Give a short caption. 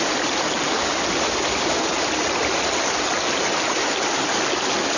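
Fast-flowing river water: a steady, even rush of the current.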